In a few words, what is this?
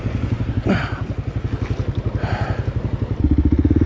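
motorcycle engine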